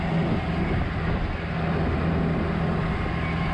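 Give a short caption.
A 1949 Willys CJ-3A's four-cylinder flathead engine pulling the jeep down the road, heard from the open driver's seat with steady road and wind noise.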